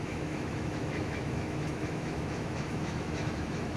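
Steady rumble of a moving train, with a low hum.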